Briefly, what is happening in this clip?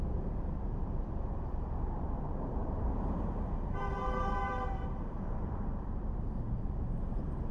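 Steady road and traffic noise of a car driving city streets.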